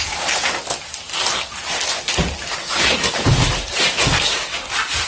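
Interlocking foam floor mats being handled and laid down, with scattered soft thumps, rustles and light clicks.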